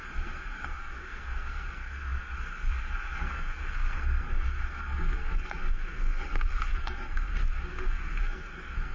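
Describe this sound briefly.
Wind buffeting the microphone of a helmet-mounted action camera as the wearer skates, with the hiss of skate blades on ice.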